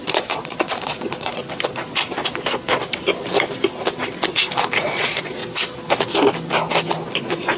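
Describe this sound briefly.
A person chewing and biting food close to the microphone: wet mouth sounds made of many short, sharp clicks and crunches at an irregular pace, over a faint steady hum.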